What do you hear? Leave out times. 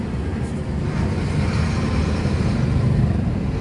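JAC heavy truck's diesel engine running at low speed in stop-and-go traffic, a steady low drone heard from inside the cab.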